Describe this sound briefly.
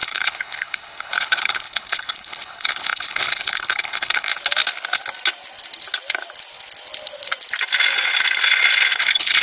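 Scissors cutting through a thin metal drinks can.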